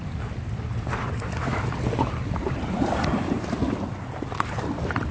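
Two shepherd dogs wading and splashing through shallow river water against a steady hiss of rain. The splashing picks up about a second in, and a few sharp clicks come near the end.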